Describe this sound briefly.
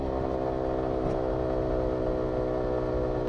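2022 Yamaha YZF-R125's single-cylinder four-stroke engine running under way through a full Akrapovic exhaust system, loud and held at fairly steady revs.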